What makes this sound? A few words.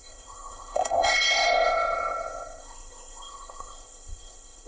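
dove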